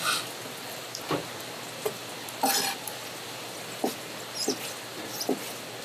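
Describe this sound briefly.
Wet handling sounds at a seafood stall: irregular taps and knocks.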